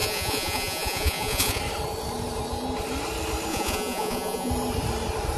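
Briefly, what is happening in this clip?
Electric motors and gearboxes of a Huina radio-controlled excavator whining in short spells as it digs, swings and loads a dump truck, over a steady mechanical hum.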